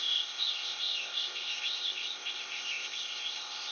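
Audio of a homebrew 40-metre (7 MHz) regenerative receiver: static with several steady whistles under it, and a warbling, chirping signal that keeps wavering in pitch.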